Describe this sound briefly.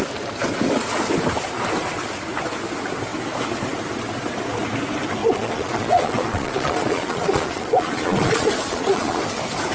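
Shallow rocky stream running, with splashing as feet wade through the water and hands plunge in to grab fish.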